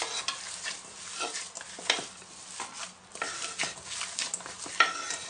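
Gloved hands kneading minced meat in a stainless steel bowl: irregular soft squishing, with short scrapes of hand and meat against the bowl.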